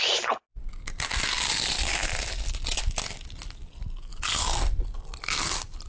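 Rough crunching, crackling noise with many sharp clicks, loudest about a second in, with two more swells near the end. A short separate sound comes just before it at the very start.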